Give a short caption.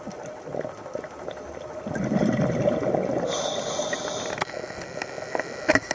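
Scuba diver breathing through a regulator underwater.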